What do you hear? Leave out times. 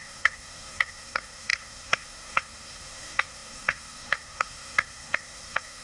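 Caged decoy red-legged partridge calling.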